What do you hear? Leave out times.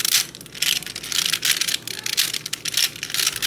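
Plastic 3x3 Rubik's cube being turned fast by hand.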